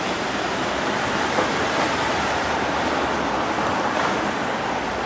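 Steady rushing noise of street traffic, with cars passing on the road.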